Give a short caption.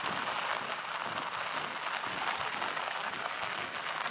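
Many soldiers' boots tramping and crunching on packed snow as a marching column passes, a dense, even crackle.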